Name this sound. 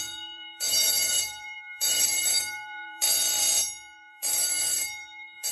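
fire alarm bell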